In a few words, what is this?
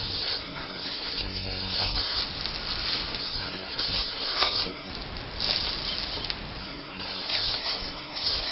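hedgehog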